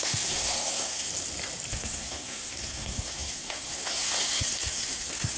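Scallops sizzling as they sear in hot oil in a stainless steel skillet, with faint clicks of metal tongs as they are lifted out of the pan.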